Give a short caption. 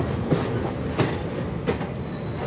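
Container freight train wagons passing close by.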